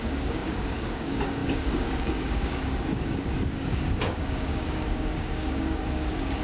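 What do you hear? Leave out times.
Komatsu PC130 hydraulic excavator's diesel engine running steadily under working load, with a few sharp knocks now and then.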